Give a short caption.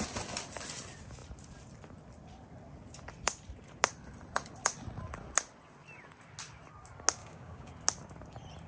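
Sulphur-crested cockatoo cracking and husking seed with its beak.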